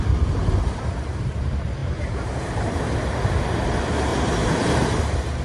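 Small waves breaking and washing up a sandy beach, the wash swelling to its loudest about four and a half seconds in, with wind rumbling on the microphone.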